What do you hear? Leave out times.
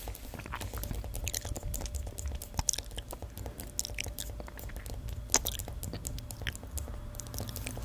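ASMR mouth sounds close to the microphone: a dense, irregular run of small wet clicks and smacks, over a steady low hum.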